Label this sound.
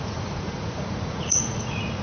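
cardinal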